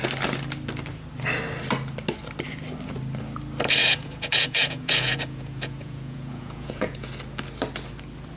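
A torn foil booster-pack wrapper crinkling as the trading cards are pulled out, then the cards being handled and slid against one another, with scattered soft rustles and clicks over a faint steady low hum.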